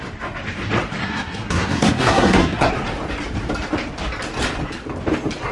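ILIFE A8 robot vacuum cleaner running across wooden floorboards: a steady whirring clatter dotted with many sharp clicks and rattles, loudest about one and a half to two and a half seconds in.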